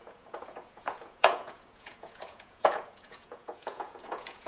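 Wooden spoon stirring a thick ricotta cheese filling in a glass mixing bowl: soft scraping with irregular clicks of the spoon against the glass, two of them sharper, about a second and a half and about three seconds in.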